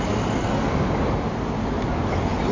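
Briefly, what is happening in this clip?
Steady street traffic noise, a dense low rumble with no break.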